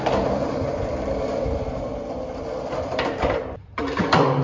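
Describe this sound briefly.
Skateboard wheels rolling over a rough concrete tunnel floor, a steady rumble.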